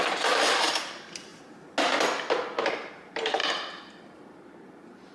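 Black silverware clinking and clattering as handfuls of it are set into a kitchen drawer organizer, in three short bursts.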